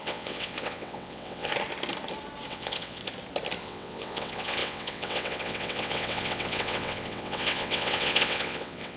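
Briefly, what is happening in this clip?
Foil bag of powdered ice cream mix crinkling and rustling as it is tipped and shaken over a stainless steel pot.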